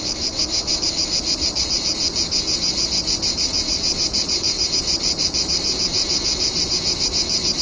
Lisbon, Portugal - Cicadas on summer
Cicadas near mid day, really loud, transit rumble and ocasional planes passing by. Recorded in XY stereo mode with a pair of cardioid oktava mics and a Tascam DR70.
Lisboa, Portugal